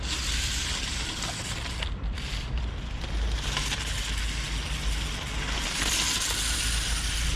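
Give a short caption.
A LEGO Technic 8366 Supersonic RC car driving on hard plastic tyres over stone paving, making a continuous scraping, rattling grind of plastic wheels on stone. It eases off briefly a few times.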